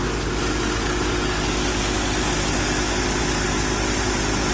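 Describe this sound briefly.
Tractor diesel engine running steadily at a constant pitch while driving a grain thresher, with the thresher's rumble and the rush of grain.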